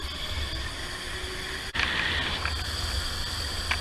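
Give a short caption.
Wind rumbling on a helmet-mounted camera's microphone while riding a bicycle, with a steady high whine alongside and a few sharp knocks.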